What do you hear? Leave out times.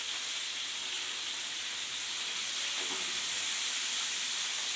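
Pabda fish and drumstick pieces shallow-frying in mustard oil in a pan, a steady hiss of sizzling oil.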